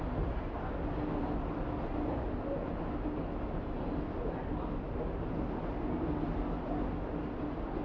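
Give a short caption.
NYC Subway 7 train of R188 cars running on the rails with a steady, loud rumble.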